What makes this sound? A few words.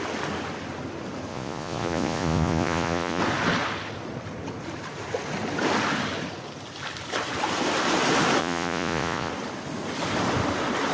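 ocean waves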